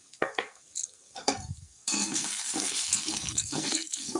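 Spatula stirring and scraping dry vermicelli around a metal kadai with a little hot oil as it fries. A few light knocks come first, then from about two seconds in there is continuous scraping and rustling, stroke after stroke.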